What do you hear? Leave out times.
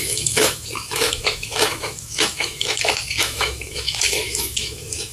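Close-up crunching and chewing of crispy fried chicken.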